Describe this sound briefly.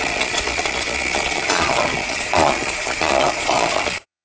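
Metal spoon scraping and clinking against a pan of thick risotto, with scattered sharp knocks over a steady high hum.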